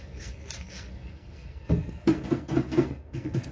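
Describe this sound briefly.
A barber's comb and scissors working on hair close to the microphone: light combing and snipping strokes.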